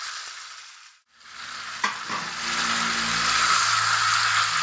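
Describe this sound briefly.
Masala frying and sizzling in a metal kadai, stirred with a metal spatula that scrapes against the pan.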